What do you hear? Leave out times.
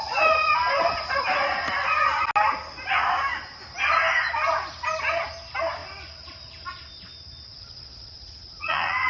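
Beagles baying on a rabbit's track.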